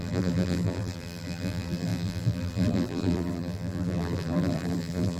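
A tractor burning fiercely: the blaze makes a continuous low rumbling noise that surges and ebbs every second or so. A faint steady high whistle sits above it.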